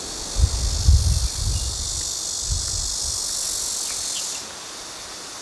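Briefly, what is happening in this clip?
Steady high-pitched chorus of insects in the mangrove.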